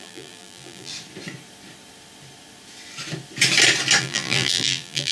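Plastic parts clicking, rattling and scraping as hands work components loose inside the opened plastic housing of a 12-volt air compressor. The handling noise starts about three seconds in, after a faint, near-quiet stretch, and comes as a quick run of sharp clicks.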